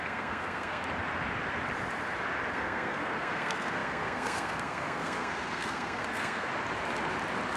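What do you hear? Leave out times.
Steady road traffic noise, an even wash of passing cars.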